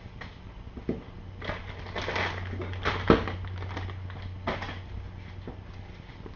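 Clear plastic packaging bag crinkling and rustling in a few short bursts as it is handled, along with paper leaflets being handled.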